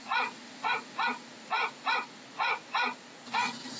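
Dog barking repeatedly in short sharp barks, many of them in quick pairs, about two barks a second.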